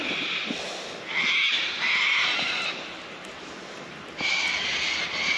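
Harsh animal calls in repeated short bursts, loudest about one and two seconds in, with a falling call near the end.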